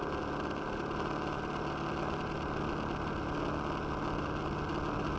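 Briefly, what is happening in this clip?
Motorcycle engine running on the move.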